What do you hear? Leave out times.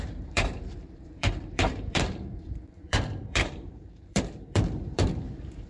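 Hammer blows on the galvanized steel clean-out panel under a grain dryer.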